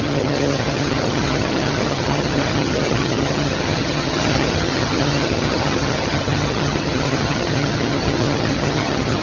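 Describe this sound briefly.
Strong dust-storm wind blowing steadily through trees and palms, with a low, uneven rumble of wind buffeting the microphone.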